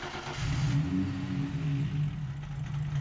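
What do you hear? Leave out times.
Turbocharged 24-valve VR6 engine in an Audi S4, freshly started.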